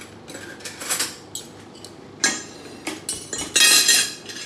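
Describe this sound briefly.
Dishes and cutlery clinking on a table: scattered single clinks.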